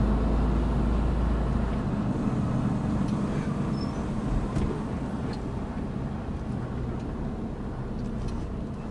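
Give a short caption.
Mercedes-Benz Actros truck engine running, heard from inside the cab as the truck rolls slowly.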